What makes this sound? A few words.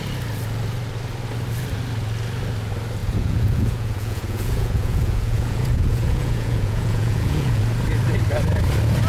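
dirt bike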